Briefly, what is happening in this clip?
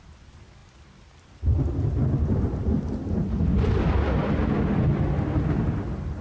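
Thunderstorm: steady rain with two claps of thunder.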